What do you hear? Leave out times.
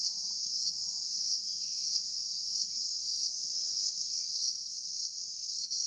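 A steady, high-pitched chorus of insects, with a faint regular pulse.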